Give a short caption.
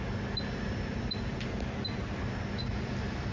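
Steady low hum of workshop bench equipment.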